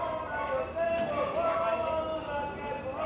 Santiago de Cuba, vendedor ambulante